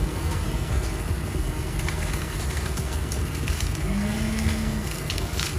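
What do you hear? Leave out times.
Soy, garlic and ginger sauce simmering in a nonstick frying pan on a gas stove, with fine bubbling crackle over a steady low rumble.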